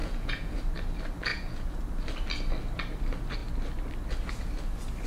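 Close-miked chewing of a mouthful of cheese-and-ranch-topped tater tots, heard as a string of irregular short mouth clicks.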